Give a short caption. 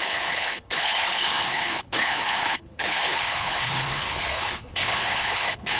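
Cordless drill running into a piece of wood in long bursts, its motor whine stopping and starting abruptly on the trigger.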